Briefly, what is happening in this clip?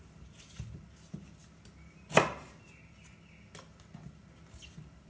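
Knife working on artichokes on a wooden cutting board: faint small clicks and scrapes, with three sharp cuts against the board.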